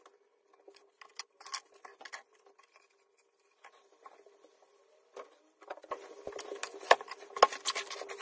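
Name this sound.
packing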